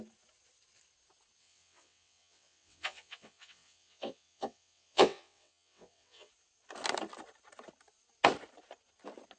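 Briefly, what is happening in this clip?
Machete chopping into a green bamboo pole.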